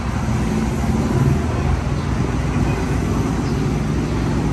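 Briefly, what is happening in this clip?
Steady low rumble of road traffic, with no distinct single events.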